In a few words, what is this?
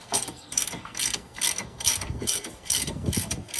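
ratchet wrench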